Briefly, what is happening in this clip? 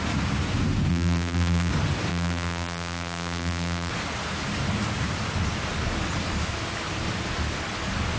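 Thunderstorm.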